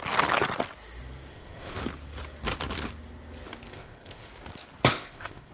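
Handling noise from a phone being picked up and moved around while it records: rustling and scraping against the microphone, with a sharp knock about four and a half seconds in.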